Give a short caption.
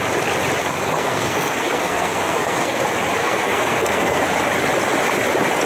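Shallow, fast-flowing river running over a stony bed: a steady rush of water with gentle swells in level.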